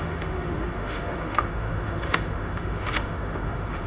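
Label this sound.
plastic packet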